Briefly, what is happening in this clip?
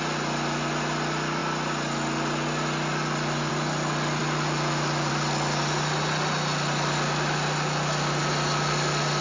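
Engine of a Vallee Sawmills Green Monster Wide bandsaw mill running steadily under load while its band blade cuts through a wide maple log. A constant low hum sits over an even hiss from the blade.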